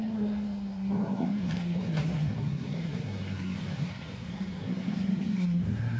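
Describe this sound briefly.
Off-road race truck's engine running hard on a dirt course, its pitch rising and falling with throttle and gear changes.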